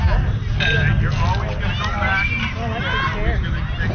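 Indistinct voices of players and spectators calling out across a youth baseball field, over a steady low rumble, with one short sharp click about one and a half seconds in.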